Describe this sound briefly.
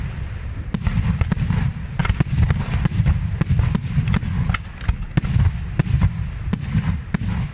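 Aerial firework shells bursting in rapid, overlapping volleys, with sharp reports over a deep rumble.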